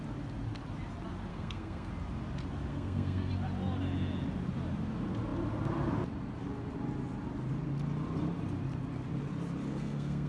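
City street ambience: the steady hum of passing and idling road traffic with passers-by talking, changing abruptly about five and a half seconds in.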